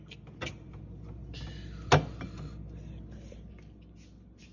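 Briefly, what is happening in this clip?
Glass bottles and plastic containers clinking and knocking as they are moved around on refrigerator shelves.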